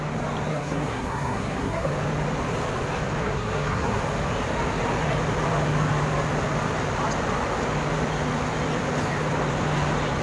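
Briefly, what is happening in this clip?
Busy railway platform ambience: many voices talking and people moving about, with a low steady drone that comes and goes.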